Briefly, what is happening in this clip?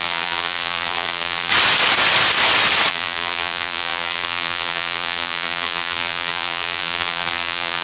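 Heavy rain falling steadily on leaves and grass, an even hiss with the sharper taps of single drops.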